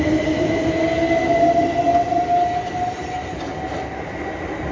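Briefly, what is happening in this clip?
Southern Class 377 Electrostar electric multiple unit passing along the platform, its traction motors whining upward in pitch as it accelerates. A steady high-pitched squeal runs under it, and the sound swells to its loudest as the train goes by before fading as it moves off.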